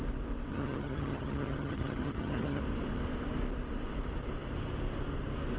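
Motorcycle engine running steadily at cruising speed under heavy wind rush on the rider's helmet-mounted camera microphone.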